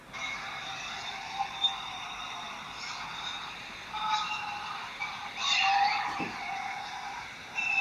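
Shouting and screaming heard over a phone call through the phone's loudspeaker, thin and tinny, swelling louder about three and a half and five and a half seconds in.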